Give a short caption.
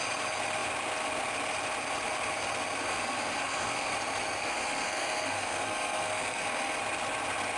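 A circa-1945 Ward 1A capstan lathe running steadily, its drive giving a constant mechanical whine while it turns screw blanks.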